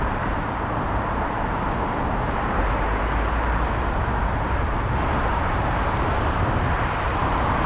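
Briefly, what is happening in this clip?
A car driving on city roads: a steady rumble of road and tyre noise with engine hum.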